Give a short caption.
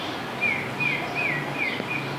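Canary singing.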